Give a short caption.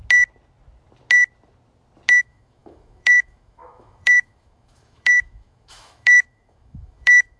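Workout timer app counting down.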